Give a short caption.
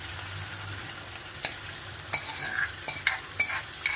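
Spice masala sizzling in a hot steel pan.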